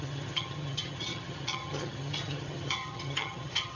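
Sliced onions frying in hot oil in a metal pot, sizzling steadily, while a spoon stirs and scrapes against the pot about two to three times a second. Some strokes leave a brief metallic ring.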